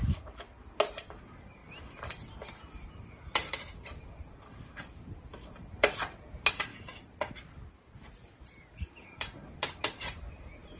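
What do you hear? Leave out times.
A metal spoon clinking and scraping against a plate and a stainless steel mixing bowl while spices are tipped in, in scattered, irregular clinks.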